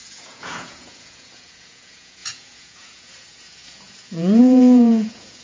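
A person quietly eating a spoonful of chocolate cake, with a faint spoon click, then a hummed 'mmm' of enjoyment lasting about a second near the end.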